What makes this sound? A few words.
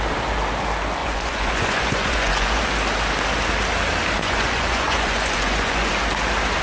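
rain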